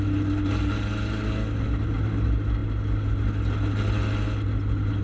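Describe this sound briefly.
Four-cylinder ministock dirt-track race car engine running hard under race load, heard from inside the cockpit. Its pitch wavers a little as the throttle changes.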